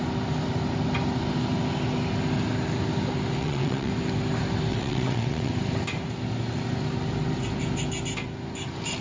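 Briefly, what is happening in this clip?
Diesel engine of a Hitachi hydraulic excavator running steadily under load while it holds up a truck.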